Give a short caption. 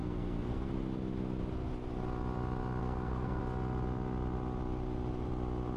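Yamaha Sniper 155R's 155 cc single-cylinder engine running through an Akrapovic M1 exhaust while being ridden.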